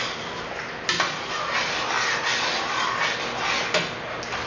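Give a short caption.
A spoon stirring and scraping a thick cooked sugar-and-cornstarch mixture in a stainless steel pot, with a few sharp knocks of the spoon against the pot.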